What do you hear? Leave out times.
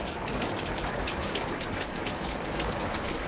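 Steady heavy rain falling, a dense hiss of drops with fine patter.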